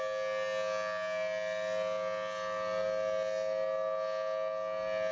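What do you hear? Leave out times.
Federal Signal 1000T outdoor warning siren sounding the steady alert signal of a weekly test: a loud continuous tone held at one pitch. Its loudness swells and dips slightly as the rotating head turns.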